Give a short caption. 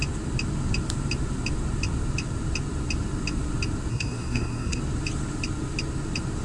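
A car on the move: a steady low road and engine rumble.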